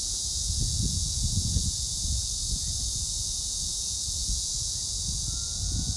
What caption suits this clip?
Soundscapes > Urban
Cicadas and gooses
Recorded in a park in Suzhou, China yesterday. You can hear the cicadas on the trees and the gooses by the pond.
birds, insects, nature, summer